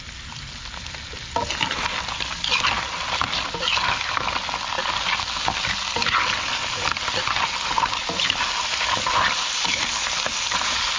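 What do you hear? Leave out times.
Mud crab frying in hot margarine and garlic, a dense sizzle and crackle.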